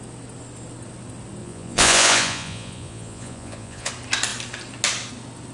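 FX Dreamline PCP air rifle firing a .22 24-grain slug: one sharp shot about one and a half seconds in, fading over a fraction of a second. A few quick clicks follow from about three and a half seconds in as the side lever is cycled to cock the rifle and load the next slug.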